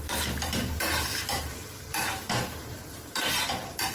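A metal spoon stirring macaroni and paneer in a thick masala in a steel pan, scraping and knocking against the pan in irregular strokes about twice a second.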